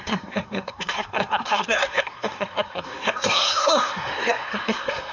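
Several young men laughing hard, with snickering and chuckling in quick bursts, set off while trying to hold water in their mouths. There is a breathy burst of laughter about three and a half seconds in.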